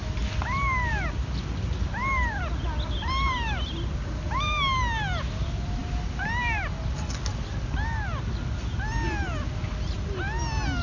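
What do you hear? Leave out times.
A young kitten mewing over and over.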